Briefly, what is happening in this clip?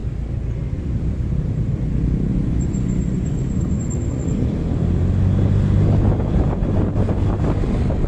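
Steady motorcycle engine running while riding in traffic.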